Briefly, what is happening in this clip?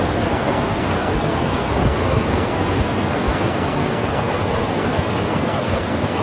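River rapids rushing steadily as water pours over and between rocks.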